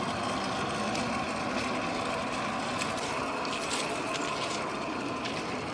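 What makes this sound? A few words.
track trolley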